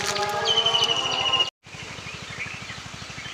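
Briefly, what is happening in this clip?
Birds chirping now and then over a steady outdoor background.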